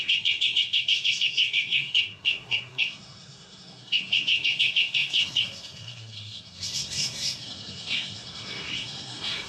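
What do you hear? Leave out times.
A caged young pied triller (kapas tembak) singing.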